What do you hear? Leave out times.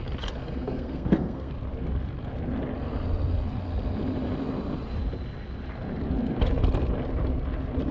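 Giant Stance full-suspension mountain bike riding over a dirt trail: steady tyre noise on dirt and leaf litter, with scattered rattles and sharp knocks from the bike over bumps.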